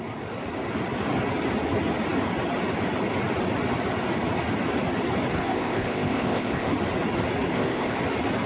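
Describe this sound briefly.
The Zambezi River rushing over rapids.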